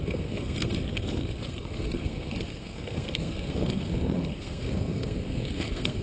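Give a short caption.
Wind buffeting the microphone of a chest-mounted camera on a mountain bike moving fast along a dirt trail, mixed with tyre noise and quick rattles and clicks from the bike over bumps.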